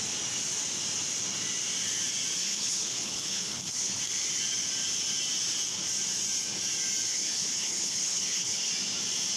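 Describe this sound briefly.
MIG wire-feed welding on steel beams.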